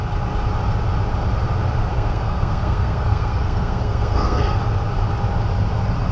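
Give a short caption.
Diesel engine and road noise inside a Peterbilt truck's cab as it drives along a dirt field road.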